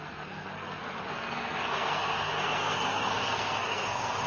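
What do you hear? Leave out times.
State Railway of Thailand diesel-electric locomotive running past close by at low speed during a locomotive change.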